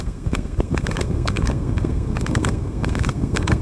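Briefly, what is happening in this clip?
Wind buffeting the phone's microphone as a steady low rumble, with frequent sharp, irregular clicks and crackles over it.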